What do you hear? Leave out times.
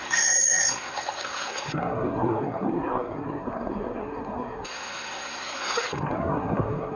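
Otter calls: short, high-pitched squeaks and chirps.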